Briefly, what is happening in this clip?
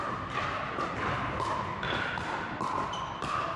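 Pickleball paddles striking the plastic ball.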